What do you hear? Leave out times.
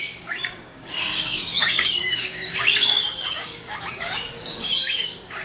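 Cockatiels and other small parrots calling: a steady run of overlapping high chirps and squawks.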